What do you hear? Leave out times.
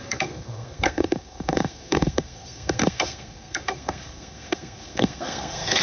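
Handling noise.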